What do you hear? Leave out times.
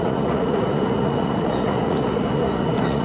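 An R42 subway car running along elevated track, heard from inside the front car: a steady rumble of steel wheels on the rails, with a few faint clicks over it.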